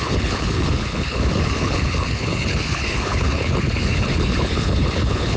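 Gusty wind buffeting the microphone over choppy water, with small waves breaking and lapping on a rocky shore.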